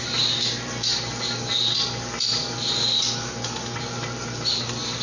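Wooden spoon stirring shell macaroni in a stainless steel pot: soft wet squishing and scraping in irregular strokes, with an occasional light click, over a steady low hum.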